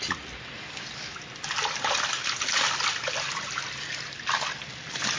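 Water trickling and splashing off a mesh keepnet of tilapia as it is hauled up out of the reservoir. The splashing starts about two seconds in and goes on unevenly.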